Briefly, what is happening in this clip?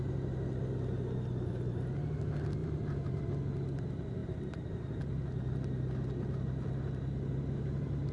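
A motor vehicle's engine running under way, with road noise. The engine note holds steady for long stretches, dips and shifts a few times.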